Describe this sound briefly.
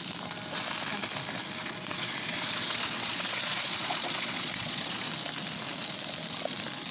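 Sausages sizzling in a frying pan over a gas camping stove.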